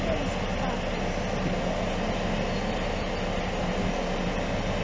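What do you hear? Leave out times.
Diesel engine of heavy construction machinery running steadily at a constant low hum while a 12-tonne pump shaft hangs from it and is lowered.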